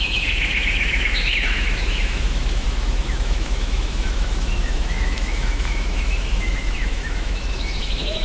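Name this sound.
birds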